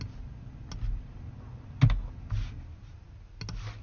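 Computer keyboard and mouse clicks: a few separate clicks, the loudest about two seconds in, and a quick run of keystrokes near the end, over a steady low hum.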